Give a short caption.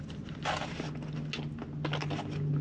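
Freeze-dried meal pouch crinkling and rustling as a long-handled spoon stirs the rehydrating lasagna inside, with irregular scraping clicks.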